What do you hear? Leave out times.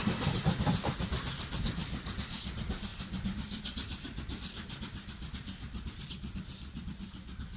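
Steam-hauled train of coaches hauled by an S160 locomotive rolling past, wheels clattering over the rail joints with some hiss of steam.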